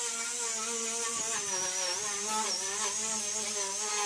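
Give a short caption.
Electric angle grinder with a red abrasive disc running against rusty sheet-steel car body panels, stripping off rust and burnt paint.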